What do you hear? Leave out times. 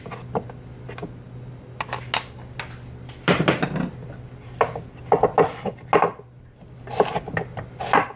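Chef's knife chopping zucchini on a wooden cutting board: irregular runs of sharp knocks as the blade strikes the board, broken by short pauses.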